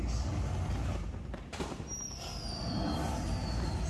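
Heavy low rumble of city traffic under a fireworks display, with a sharp bang about one and a half seconds in. A high squeal follows, sliding slowly down in pitch over the second half.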